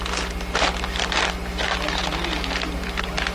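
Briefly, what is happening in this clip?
Christmas wrapping paper crinkling and rustling as a baby handles a wrapped present.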